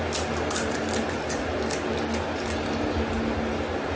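Crisp, sharp crackles of a hollow fried panipuri shell being cracked open with the fingers, a handful of snaps in the first two seconds or so, over a steady background hum. Near the end a light clink of a spoon in a steel bowl.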